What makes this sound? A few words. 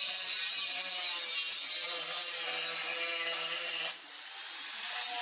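hammer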